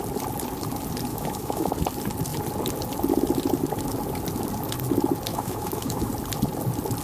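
Underwater reef crackle picked up by a hydrophone: a dense, irregular scatter of sharp clicks and pops from snapping pistol shrimp. Two short, low rattling buzzes stand out near the middle.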